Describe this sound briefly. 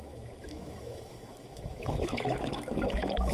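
Scuba diver breathing through a regulator underwater.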